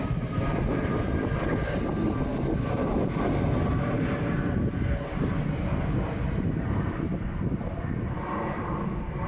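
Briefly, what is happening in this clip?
Qantas Boeing 787's Rolls-Royce Trent 1000 turbofans at climb power as the jet climbs out overhead after takeoff.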